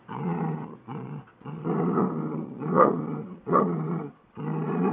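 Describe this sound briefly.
Dogs barking and growling in a run of separate clips.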